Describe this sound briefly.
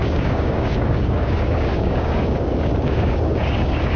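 Heavy wind rush over the microphone of a moving motorcycle, steady and unbroken, with the low drone of a Harley-Davidson Road King's V-twin engine underneath.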